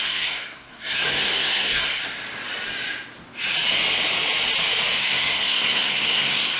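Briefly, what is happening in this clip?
The geared DC track motors of a DFRobot Devastator tracked robot chassis whine as it drives. The whine stops and starts repeatedly: four longer steady runs, separated by short stops and quieter spells, as the robot drives the four sides of a square and pivots at the corners.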